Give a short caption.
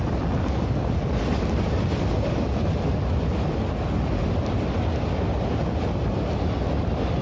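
Steady running rumble of a moving passenger train, with wind buffeting the microphone.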